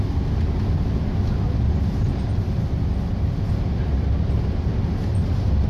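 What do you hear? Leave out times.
Steady drone and low rumble of a double-decker bus's engine and tyres, heard from inside the cabin while it cruises through a road tunnel.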